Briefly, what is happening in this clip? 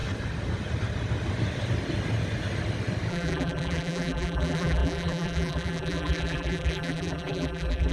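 Loaded double-deck car-transporter wagons of a long freight train rolling past: a steady rumble of steel wheels on the rails.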